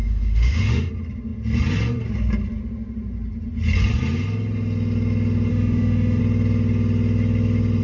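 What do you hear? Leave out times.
1997 Chevy Silverado 305 V8 running through Edelbrock shorty headers and a Gibson MWA muffler.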